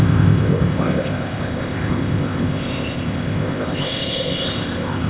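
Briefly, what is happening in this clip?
Lentil fritters deep-frying in a large karahi of oil over a gas burner, a steady low roar throughout. A big perforated metal skimmer stirs the fritters and scrapes against the wok.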